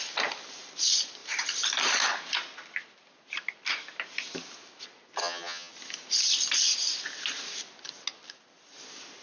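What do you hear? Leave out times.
A sheet of origami paper rustling and crackling in many short, irregular bursts as hands lift it, unfold its creases and press it flat.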